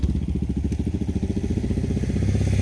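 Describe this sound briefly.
A motor vehicle engine running.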